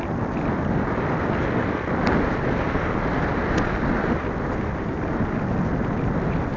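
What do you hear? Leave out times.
Loud wind rush from airflow over the microphone of a camera riding on a light model thermal glider in flight, swelling and easing with the blustery air; no motor is heard.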